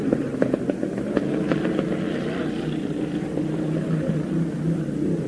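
Racing inboard hydroplane engine running at high revs, a steady drone, as the boat runs the kilometre speed trap.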